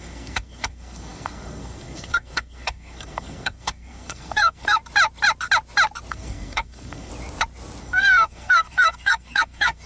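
Wooden box turkey call worked by hand, making scratchy hen yelps: short runs of a few notes with pauses between, then a faster run of about nine near the end. Each side of the box gives a different pitch, imitating a flock of hens to draw in a gobbler.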